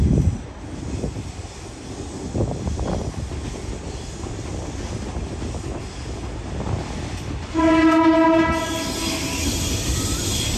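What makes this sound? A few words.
train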